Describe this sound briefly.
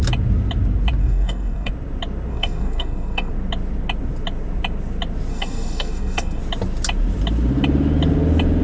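A car driving, heard from inside the cabin: steady engine and road rumble.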